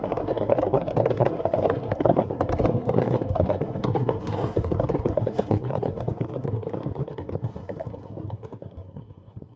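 Hoofbeats of horses galloping: a dense, irregular patter of hooves that fades away over the last few seconds.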